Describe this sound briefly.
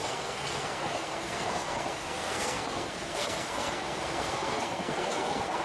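Diesel-hauled passenger train passing close by: the locomotive's engine hum.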